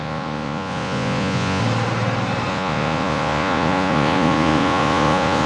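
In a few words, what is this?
combine harvester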